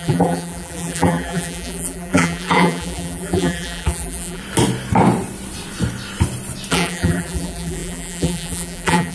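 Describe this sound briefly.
Wooden rolling pin clacking and knocking against a wooden rolling board as roti dough is rolled and turned.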